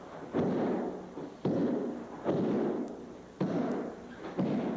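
Judo breakfalls on a padded mat: bodies landing and arms slapping the mat five times, about once a second, each a sudden slap that fades out quickly. The slap is the breakfall technique that takes the force and pain out of the fall.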